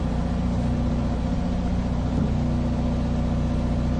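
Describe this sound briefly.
Sewer jetter's engine running steadily with a low drone while it pumps water down the line.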